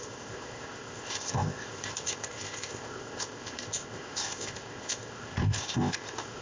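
Light clicks and taps of cut pieces of fried food being picked up and slid into a bowl on a plastic cutting board, with two soft knocks close together about five and a half seconds in.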